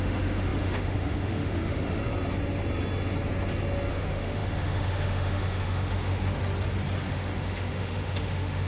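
Heavy diesel engines running steadily, a constant deep drone with a broad rumble.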